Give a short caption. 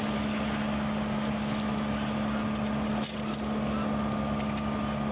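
Steady mechanical drone with a constant low hum that holds one pitch throughout, with a fainter higher tone above it.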